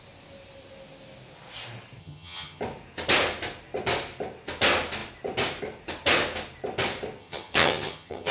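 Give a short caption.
Wintermann 900 Pro polyurea and foam spray machine starting to cycle.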